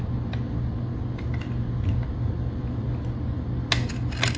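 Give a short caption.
Small plastic clicks and taps as plastic weapon accessories are fitted onto the back of a Transformers action figure.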